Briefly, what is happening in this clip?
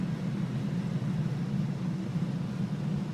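1968 Dodge Charger's 440 V8 through a Flowmaster 40 Series exhaust, heard from inside the cabin.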